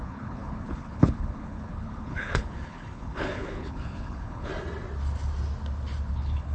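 Hard breathing of a man recovering between burpee reps, in short puffs about a second apart, with a few sharp knocks against the asphalt. A low wind rumble on the microphone grows in the second half.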